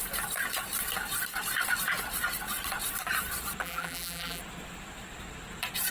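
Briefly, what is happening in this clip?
Metal spoon stirring a wet glue-and-activator slime mixture in a stainless steel bowl, clinking and scraping against the bowl in quick irregular strokes.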